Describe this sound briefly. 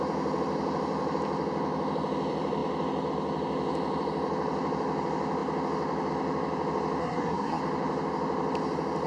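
Diesel engines of a LARC-LX amphibious cargo vehicle running steadily at a constant speed.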